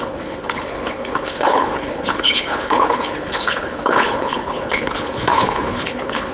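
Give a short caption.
Tennis balls being struck or bounced.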